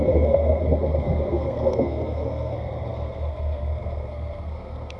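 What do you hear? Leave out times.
Scuba diver's regulator breathing underwater.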